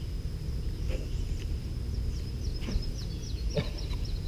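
Outdoor ambience with a steady low rumble, over which a bird sings a rapid series of short downward-slurred notes in the second half. A steady high tone runs throughout, and there are a few light knocks.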